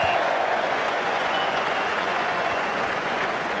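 Large stadium crowd cheering and applauding an England try, a steady roar of many voices and clapping.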